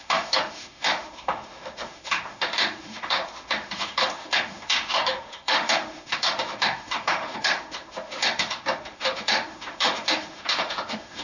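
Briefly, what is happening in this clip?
A hand tool working metal at the hub and shaft of a furnace blower's squirrel-cage wheel.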